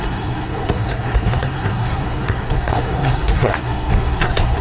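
Laptop keyboard being typed on: faint, irregular key clicks, coming quicker near the end, over a low steady hum.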